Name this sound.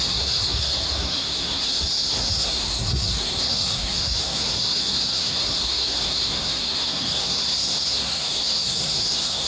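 cicada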